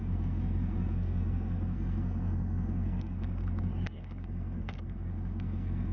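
1959 Edsel Ranger's 292 V8 idling steadily as it warms up; the owner says it has an exhaust leak. A few sharp clicks come about halfway through.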